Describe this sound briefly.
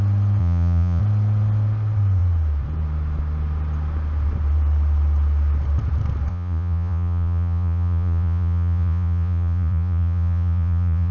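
Turbocharged Fiat Cinquecento's exhaust droning steadily as the car is driven. The pitch steps up or down several times, with a short dip in loudness at each step.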